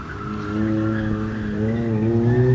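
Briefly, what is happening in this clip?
A car's engine revving up and falling back again and again as it is driven hard around tight turns.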